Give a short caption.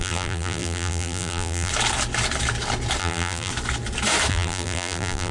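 Foil trading-card pack wrappers crinkling and being torn open, with cards handled and set down on a table, over a steady low hum.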